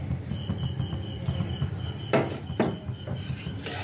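A metal spatula stirring milk in an aluminium pan, knocking sharply against the pan twice a little past halfway. A faint, thin high trill sounds on and off in the background, mostly in the first half.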